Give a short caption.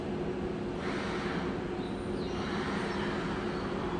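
Hokuso Railway 7300 series train pulling out of an underground station, its Toyo GTO-VVVF inverter whining in two rising steps as it accelerates over the rumble of wheels on rail.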